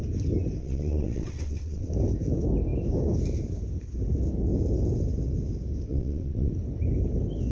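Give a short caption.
Wind buffeting the microphone in gusts.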